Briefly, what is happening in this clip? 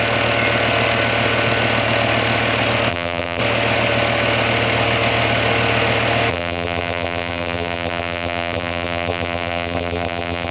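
Small plastic desk fan running steadily: a motor hum with blade whir.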